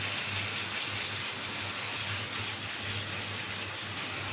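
T-bone steak frying on low heat in olive oil and butter: a steady, even sizzle. A low, steady hum sits underneath.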